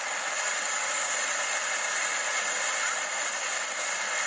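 Steady hissing rush of a duck boat under way, its engine noise and the moving air blended into one even noise.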